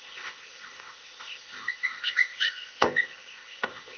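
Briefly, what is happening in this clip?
Wooden boards knocking and scraping as they are handled, with two louder thuds and birds chirping in between.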